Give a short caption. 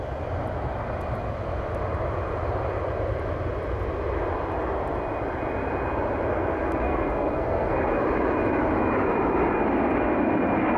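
Airliner engines on an airport runway.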